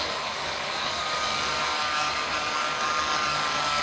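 Angle grinder running steadily at full speed, its cutting disc grinding into a plastic computer keyboard.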